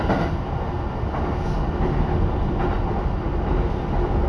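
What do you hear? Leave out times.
An electric train on the Shin'etsu Line running along the track, its rumble and wheel noise heard from inside the carriage.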